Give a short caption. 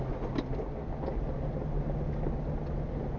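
Jeep Wrangler Rubicon engine running steadily at low speed while crawling a rocky trail, with scattered light knocks and rattles as the tyres and body go over the rocks.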